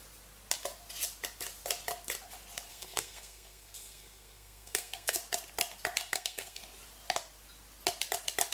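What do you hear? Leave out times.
Plastic spoon scraping and tapping around the inside of a nearly empty plastic cup, in several bursts of quick clicks and scrapes with short pauses between them.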